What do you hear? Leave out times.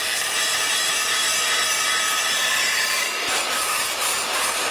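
Angle grinder grinding down the built-up weld on a steel rerailing frog.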